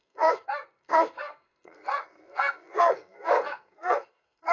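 A dog barking in a quick string of short, pitched barks, about two a second, each one rising and falling in pitch.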